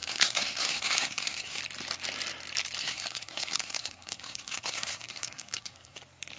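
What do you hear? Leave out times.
Bags crinkling and rustling as loose die-cast toy cars are taken out of them.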